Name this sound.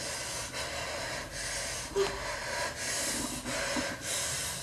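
breathing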